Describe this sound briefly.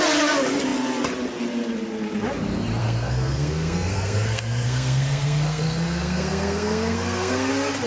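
Motorcycle engines revving hard, their pitch repeatedly climbing and dropping as the bikes accelerate and shift gears.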